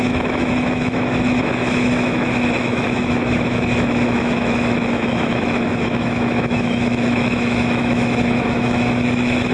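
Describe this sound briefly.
A motorboat's engine running at steady revs, a constant unchanging hum, with wind noise on the microphone.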